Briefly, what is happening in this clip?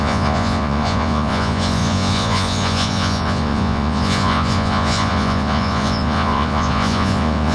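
Komatsu D31A crawler bulldozer's diesel engine running steadily under load, with track clatter as it pushes soil.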